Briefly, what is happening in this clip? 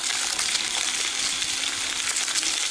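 Dragon GTRV2 electric scooter riding over a dirt trail: tyres crunching over dirt, leaves and sticks, with constant clattering rattles from the scooter.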